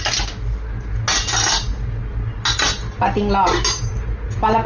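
Stainless steel spice-box cups and lid clinking and knocking as they are handled, a few separate clinks over a low steady hum.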